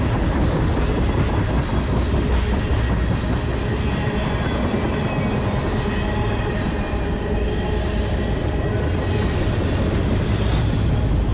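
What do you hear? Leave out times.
Freight train of tank cars rolling past: a steady rumble of steel wheels on rail.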